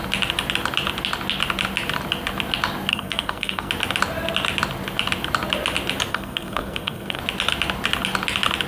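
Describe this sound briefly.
Fast, continuous typing on an Axiom Studios Alais mechanical keyboard fitted with lubed and filmed Cherry MX Black linear switches, 67 g springs and PBT keycaps: rapid keystrokes one after another.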